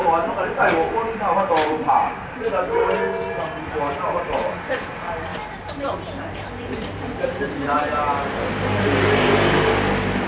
福和大戲院, Yonghe Dist., New Taipei City - Old community building
Old community building, Stop theater operations, Sony ECM-MS907, Sony Hi-MD MZ-RH1
Yonghe District, New Taipei City, Taiwan, 15 February 2012